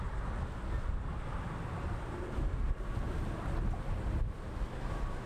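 Wind buffeting the microphone in a loud, gusty rumble, with the drone of motorboats running on the water.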